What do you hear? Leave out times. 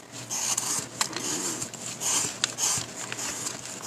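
Carving knife slicing chips from a basswood block: faint scraping cuts with a few light clicks.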